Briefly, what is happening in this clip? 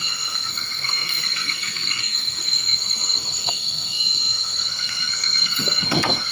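Night insect chorus: a steady, high, even trill.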